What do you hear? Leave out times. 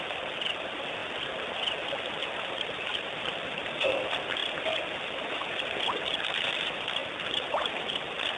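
Night ambience at a waterhole: a steady hiss crowded with small ticks and crackles.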